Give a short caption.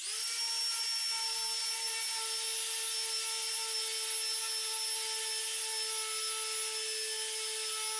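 Ryobi S-550 electric sander, converted from 100 V AC to 18 V DC battery power with a rewound armature, sanding a wooden board.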